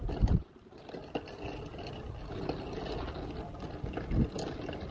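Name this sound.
espresso machine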